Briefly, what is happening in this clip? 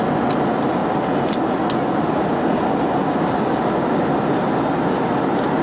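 Steady in-flight cabin noise of a Boeing 737-700: the even rush of its engines and the airflow over the fuselage, heard from a window seat.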